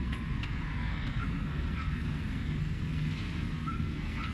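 Steady low rumble of street traffic, with a few light clicks.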